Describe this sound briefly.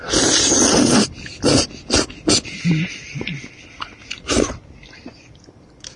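A man slurping and chewing very hot noodles off chopsticks: a series of noisy sucking slurps.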